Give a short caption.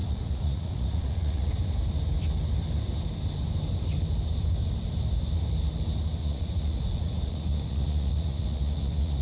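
Steady high-pitched insect chorus, a continuous even buzz, over a constant low rumble.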